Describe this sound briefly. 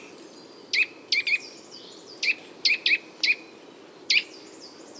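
A small bird chirping over and over.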